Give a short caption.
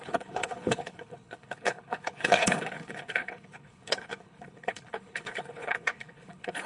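Irregular clicking, scraping and rustling of hands handling plastic parts and wiring inside a 3D printer's plastic enclosure, as wires are tucked around the base board, with louder bursts of handling now and then.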